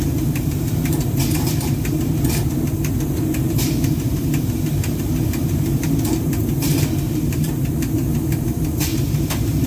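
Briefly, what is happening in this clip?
Inside the cab of a VL10U electric locomotive under way: a steady low rumble.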